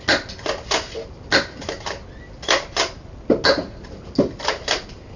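Airsoft gun firing a string of a dozen or so sharp cracks at uneven intervals, some close together in pairs.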